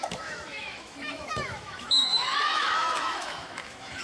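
A group of children shouting and cheering during an outdoor ball game, with scattered calls at first. About halfway through, right after a short high steady tone, many voices rise together in a loud burst that lasts about a second and a half.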